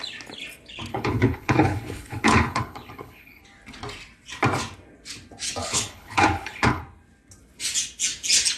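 Pet birds chirping in short irregular calls, over light clatter of kitchen dishes and utensils.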